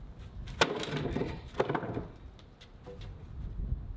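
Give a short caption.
Wooden shipping pallet swung up and dropped onto a wooden tabletop.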